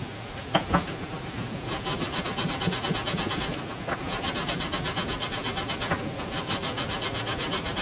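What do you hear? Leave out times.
Steel wool rubbed quickly back and forth on a metal coin ring, making a rapid scratchy scrubbing in several runs.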